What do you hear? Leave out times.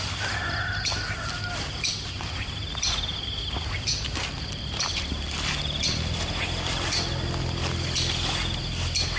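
Insects trilling steadily at a high pitch in the early-morning countryside, with faint bird calls.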